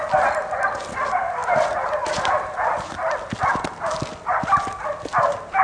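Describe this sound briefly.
A pack of hunting dogs barking and baying at a wild boar they have found and are holding at bay, many barks overlapping, faint with distance.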